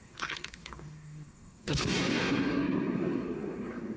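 A .308 Winchester Bergara B-14 HMR bolt-action rifle with a factory radial muzzle brake fires one shot just before two seconds in. Its report trails off over about two seconds. A few short clicks come about half a second in.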